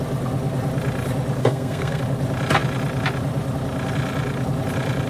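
Boat's outboard motor running steadily at low trolling speed, with a few sharp clicks about one and a half, two and a half and three seconds in.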